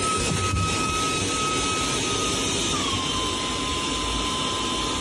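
Stick vacuum cleaner running, a steady high motor whine over airflow hiss; the whine drops slightly in pitch about three seconds in.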